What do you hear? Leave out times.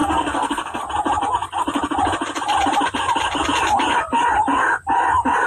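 Rail calls.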